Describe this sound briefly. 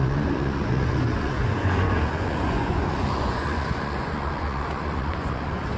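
Steady city street traffic, vehicles passing on the road.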